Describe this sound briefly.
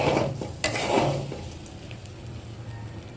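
Spatula scraping and stirring raw rice in a metal pot as the rice is sautéed dry with spices, the grains rustling against the pot.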